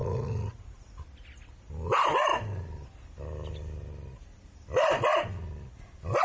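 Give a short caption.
A dog barking at a snake.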